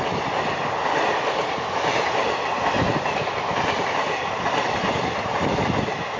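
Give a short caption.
An Indian Railways passenger train's coaches rushing past at speed, a dense rushing noise with the wheels clattering rapidly over the rail joints.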